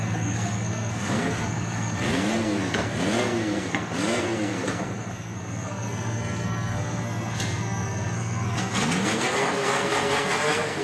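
A pulling vehicle's engine idling with a low drone, blipped four times about a second apart, then revved up and held high for about two seconds before dropping back near the end.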